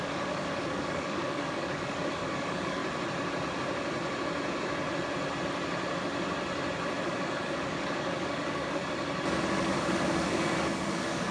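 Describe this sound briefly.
76-inch Bullard vertical turret lathe running.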